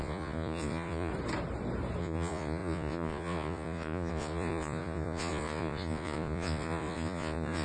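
A rubber balloon dabbed again and again onto wet paint on a wooden board, each press and lift making a soft tap or sticky click, at first a little under one a second and then quicker and less even, over a faint steady room hum.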